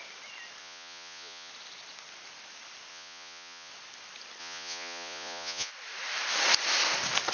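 Steady outdoor hiss, then a sharp click about five and a half seconds in. After it a loud hiss builds quickly as the homemade firework rocket ignites and spits fire from its base.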